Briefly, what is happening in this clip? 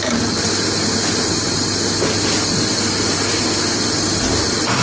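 Red lentil dhal thinned with water bubbling in a metal pan while a metal spoon stirs it, sloshing the liquid, with scattered clinks of the spoon against the pan.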